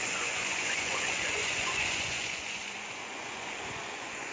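Steady rush of a waterfall, water pouring down a rock face; the sound turns slightly quieter about two and a half seconds in.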